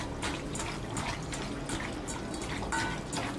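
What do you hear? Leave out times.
Raw chicken pieces being hand-mixed with a wet marinade in a stainless steel bowl: quiet, irregular squelches and small wet clicks as the meat is squeezed and turned.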